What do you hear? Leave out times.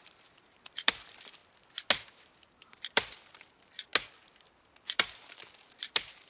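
Zippo 4-in-1 Woodsman's small axe head chopping into a dry, weathered dead log.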